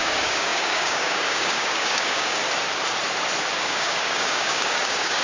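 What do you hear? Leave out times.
Mountain stream rushing, a steady hiss of moving water, with a few soft low thumps scattered through it.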